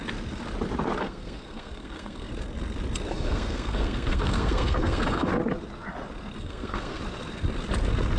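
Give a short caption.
Canyon Sender downhill mountain bike rolling fast down a dirt singletrail, its tyres scrabbling over dirt and loose stones, with wind rumbling on the GoPro microphone. The rear tyre slides and skids each time the rear brake is hit hard.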